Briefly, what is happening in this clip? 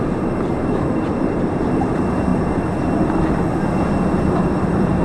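Steady low rumble of engines and machinery on an airport apron, with faint steady high-pitched whines above it.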